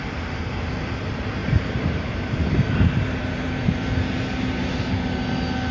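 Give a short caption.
LIUDU TOP3400C automatic hot-air PVC welding machine running, its hot-air blower giving a steady rushing hum with a thin high whine.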